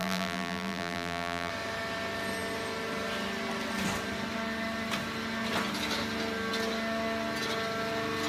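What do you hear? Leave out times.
Hydraulic paper baler running: a steady motor and pump hum made of several held tones that shift a little as the machine works, with scattered clicks and knocks.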